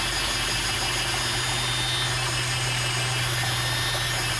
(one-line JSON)
{"title": "林頭坑, 桃米里Puli Township - Sound of water and Cicada", "date": "2016-05-16 16:19:00", "description": "Cicada sounds, Sound of water\nZoom H2n MS+XY", "latitude": "23.94", "longitude": "120.93", "altitude": "479", "timezone": "Asia/Taipei"}